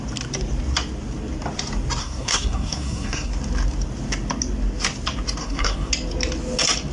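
Irregular small plastic clicks and ticks as the feed roller assembly and its plastic gears are handled and fitted in an Epson DS-1630 scanner's document feeder; the sharpest clicks come about two and a half seconds in and near the end.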